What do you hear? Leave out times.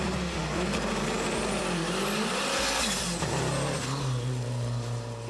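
700-plus-horsepower turbocharged drag car launching and accelerating hard down the strip.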